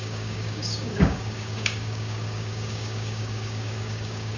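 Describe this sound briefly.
Tomatoes, onions and spices sizzling steadily in a frying pan, over a steady low hum, with a few sharp knocks.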